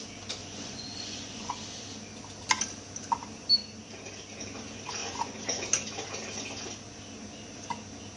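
Canary hopping between the wooden perches of its cage: scattered light taps and knocks, the loudest around two and a half to three and a half seconds in, with wing flutters in the middle and a couple of faint short chirps.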